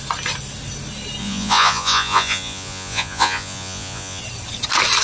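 Plastic flour packet crinkling in short, faint bursts as rice flour is tipped and shaken out of it into a bowl.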